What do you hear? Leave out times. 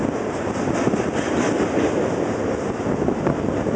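Double-stack container freight train rolling past with the steady rumble of wheels on rail.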